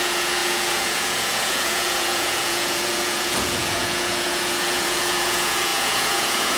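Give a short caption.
iRobot Roomba e5 robot vacuum running across a wooden floor: a steady whir of its suction and brushes under a constant hum. A few faint knocks come as it bumps against the wall.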